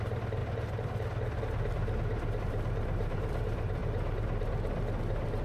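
A boat's engine running steadily, heard loud and close from on board.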